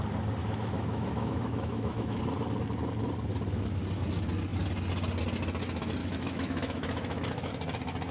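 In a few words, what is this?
race car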